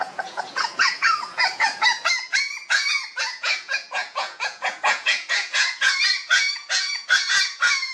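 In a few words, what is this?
animal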